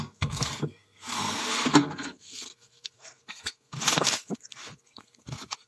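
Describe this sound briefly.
Jars of olives being set down and slid into place on a cupboard shelf: a few knocks and several bouts of scraping.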